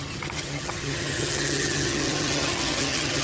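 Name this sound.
vehicle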